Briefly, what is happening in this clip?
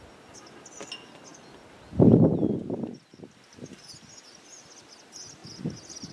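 Tree swallows calling in short bursts of high, falling chirps and twitters. Low rumbling gusts come and go between them and are the loudest sounds.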